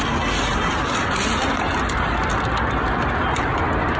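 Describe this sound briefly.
Steady low background rumble and hiss, with a few faint clicks.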